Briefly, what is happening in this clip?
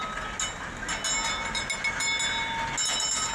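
Metal temple bells struck by hand, ringing: a few single strikes.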